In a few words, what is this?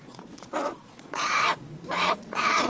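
crow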